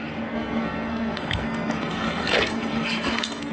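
A few light knocks and scrapes as a countertop grill's greasy plate is handled over a crock pot, over a steady hum.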